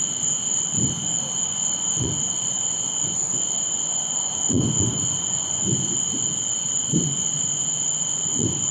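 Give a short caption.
Crickets chirring in two steady high tones.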